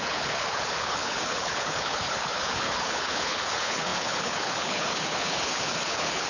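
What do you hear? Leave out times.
Ocean surf breaking and washing over a rocky reef shoreline.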